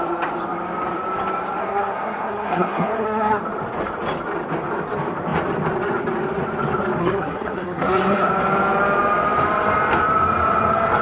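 Narrow-gauge double-deck electric tram running along its track and drawing alongside, a whine drifting slowly in pitch over the rumble of wheels on rail, with occasional clicks. It gets louder about seven and a half seconds in as it comes close.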